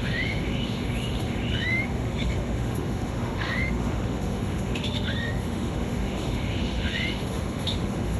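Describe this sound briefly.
Canaries chirping.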